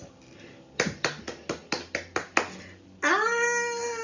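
A quick run of about eight sharp clicks or claps, then one long drawn-out vocal call near the end, like a cat's meow, rising in pitch, holding, then falling.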